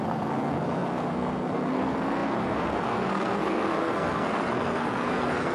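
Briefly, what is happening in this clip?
Onboard sound of a Factory Five Racing roadster at race speed: heavy wind rush over the open cockpit mixed with the engine running hard.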